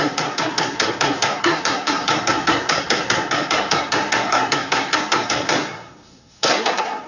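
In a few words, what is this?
hammer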